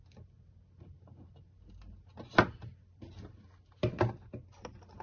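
Plastic clicks and knocks as the white plastic housing of a plug-in watt meter is picked up and handled. One sharp click comes about two and a half seconds in, then a quick cluster of knocks about four seconds in, with light ticks between.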